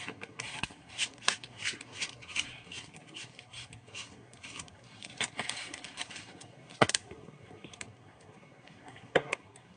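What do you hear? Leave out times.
Plastic spice jars being handled over a steel plate: screw lids clicking, jars tapping down and seasoning shaken out, heard as scattered sharp clicks and a few short spells of rattling. A steady low hum runs underneath.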